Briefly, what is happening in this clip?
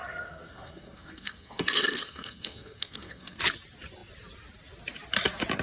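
Hard plastic clicks and rattles from an angle grinder's rear housing being twisted and worked loose by hand.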